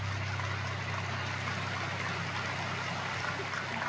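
Concert-hall audience applauding steadily, with a steady low hum underneath.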